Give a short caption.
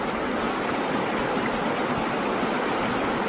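Shallow, fast river rushing over rocks: a steady, unbroken water noise.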